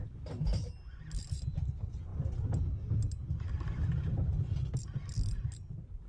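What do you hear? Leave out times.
Steady low rumble of a fishing boat at sea, with scattered knocks and clatter on deck.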